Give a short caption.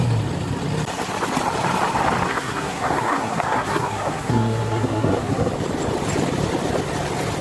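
Steady engine and road noise from traffic following buses on a highway.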